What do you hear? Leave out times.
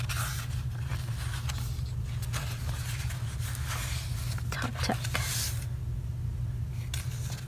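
Paper and cardstock being handled: irregular rustling and scraping of journal pages and paper pieces, over a steady low hum.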